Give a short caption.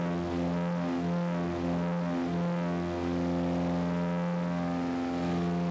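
Small propeller plane's engine running at climb power, heard inside the cabin as a loud, steady drone with a regular throbbing pulse.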